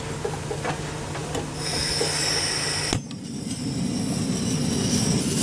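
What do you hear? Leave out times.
Portable gas-canister stove burning under a steel pot of water: a steady low rushing that grows louder.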